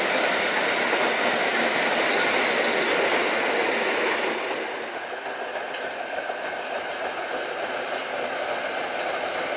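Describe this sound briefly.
Passenger trains running on jointed track: a quieter approach.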